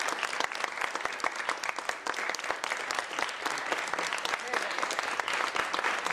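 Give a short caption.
Audience applauding, loud and sustained, with voices mixed in.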